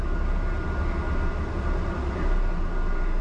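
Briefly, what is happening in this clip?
Interior noise of a moving double-decker bus heard from its upper deck: a steady low rumble of engine and road noise with a thin, steady high whine running through it.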